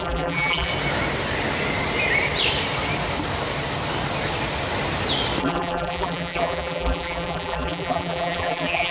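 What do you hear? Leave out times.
Songbirds chirping and singing at dusk.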